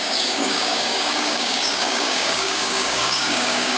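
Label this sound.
orbital sander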